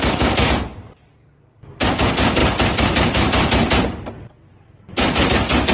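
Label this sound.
gunfire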